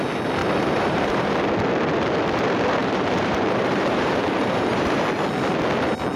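Steady wind rushing over the microphone of a moving motorcycle, drowning out everything else; it drops a little near the end.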